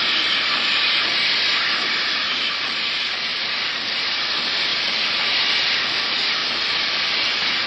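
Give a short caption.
Steady, loud rushing hiss of compressed air blowing through a sheet-metal air-conditioning duct from a duct-cleaning air whip on a hose, loosening dust and debris.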